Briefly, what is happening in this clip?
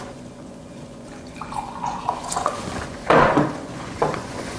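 Bottles and a glass being handled on a wooden table.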